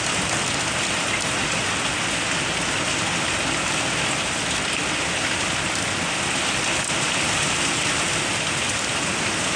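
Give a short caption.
Rain falling steadily in a severe thunderstorm, spattering on the window glass.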